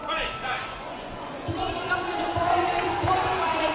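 Voices calling out in a large, echoing sports hall, growing denser and louder about halfway through, with a few dull thuds underneath.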